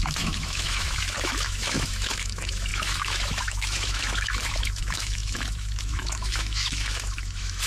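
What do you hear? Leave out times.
Water sloshing and splashing irregularly as people wade and work by hand in shallow water, with bursts of heavier splashing.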